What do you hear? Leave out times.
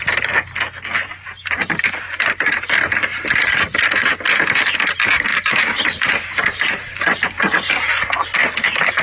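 Plastic tailgate trim panel of a BMW X5 F15 creaking and crackling in quick runs of clicks as a hand presses and rocks it.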